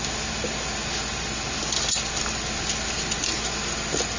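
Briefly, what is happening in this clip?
Hand tools and a circuit board being handled and set down on a workbench: a few short clicks and knocks over a steady background hiss.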